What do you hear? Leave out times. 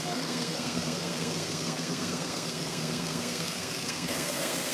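Steady hiss of fish grilling over a gas-fired grill, with a continuous low hum under it.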